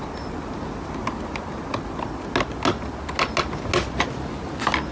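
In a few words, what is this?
screwdriver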